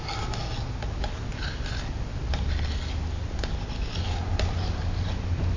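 Flat wooden stir stick scraping the last epoxy hardener from a plastic cup into a plastic mixing cup: soft, scratchy scrapes with a few light plastic clicks, over a steady low hum.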